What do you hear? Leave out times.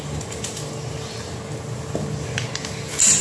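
Small kitchen knife cutting a tomato held in the hand and a potato on the counter.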